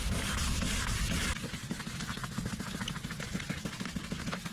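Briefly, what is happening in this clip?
Plastic headlight lens of a Hyundai i10 being hand-sanded with 2000-grit sandpaper under firm pressure.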